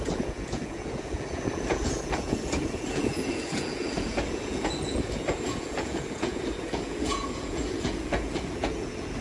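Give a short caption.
Two coupled ScotRail Class 334 electric multiple units pulling into a platform to terminate. Their wheels rumble steadily and click over rail joints and points, with a few brief wheel squeals.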